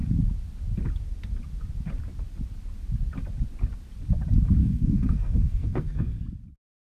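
Low rumbling wind and water noise on a small boat at sea, with scattered light knocks and clicks; it cuts to silence near the end.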